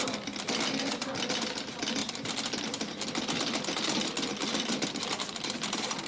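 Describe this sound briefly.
A serving trolley loaded with stacked china plates and cups rattling as it is pushed, the crockery clinking in a fast, continuous clatter.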